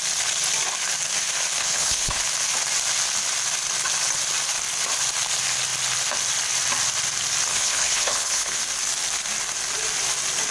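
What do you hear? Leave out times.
Sliced carrot, sweet corn and chili stir-frying in hot oil in a pan, sizzling steadily with light taps and scrapes of a metal spatula.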